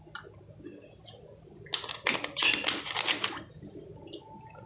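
Kitchen items being handled on a counter: a quick run of about five sharp clicks and light knocks about two seconds in, over faint background noise.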